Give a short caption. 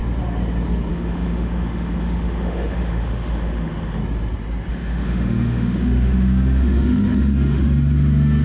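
CrossCountry Class 221 Super Voyager diesel-electric train's engines running at the platform.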